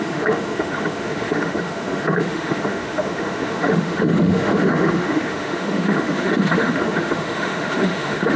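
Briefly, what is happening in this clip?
Choppy water slapping and splashing against the hull of a small sailing dinghy under way, with frequent short knocks from the hull and rigging.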